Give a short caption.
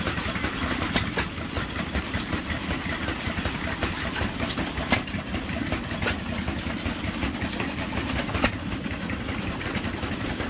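Antique stationary gas engines running: a steady, rapid chuffing that goes on throughout.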